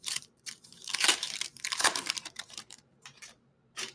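Foil wrapper of a Panini Mosaic basketball card pack being torn open and crinkled by hand: a run of short rips and crackles, the longest about one and two seconds in, with a last one near the end.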